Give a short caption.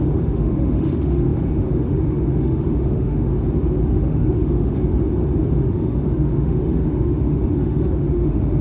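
Steady low cabin rumble of an Airbus A321-231 airliner in flight, engine and airflow noise heard from inside the passenger cabin.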